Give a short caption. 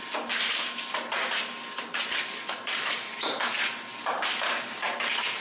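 Oracle cards being shuffled by hand.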